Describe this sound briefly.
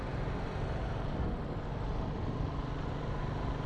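Motorcycle engine running under way, mixed with wind and road noise.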